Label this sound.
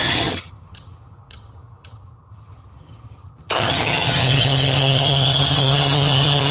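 orbital polisher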